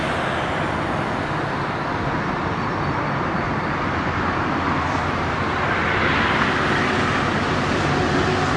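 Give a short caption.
V/Line N class diesel-electric locomotive running under power as it approaches hauling its carriages.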